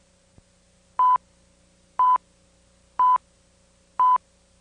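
Videotape leader countdown beeps: four short, identical steady-pitched beeps, one a second, over a faint steady hum.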